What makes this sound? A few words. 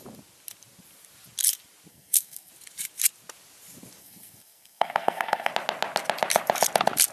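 pistol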